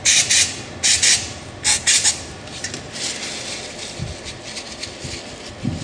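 Several short blasts of aerosol brake cleaner onto a brake caliper slider pin in the first couple of seconds, then a shop rag rubbing the pin clean.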